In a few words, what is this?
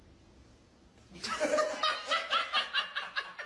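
laughter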